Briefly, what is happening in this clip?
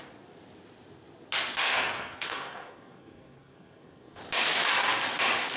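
Carrom striker flicked across the board, giving sharp wooden clicks with a ringing tail.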